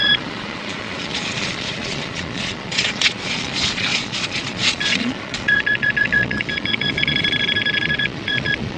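Metal-detecting pinpointer beeping as it homes in on a buried target, a lead fishing weight. A single short beep comes first. A run of clicks and scrapes from digging follows, then a fast string of beeps that nearly merges into one steady tone as the probe closes on the target.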